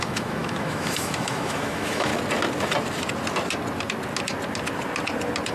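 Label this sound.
ratchet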